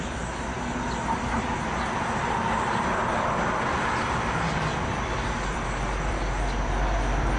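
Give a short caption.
Chicken drumsticks sizzling on the hot grate of a charcoal kettle grill over a basket of glowing coals: a steady hiss with a few faint pops, over a low steady rumble.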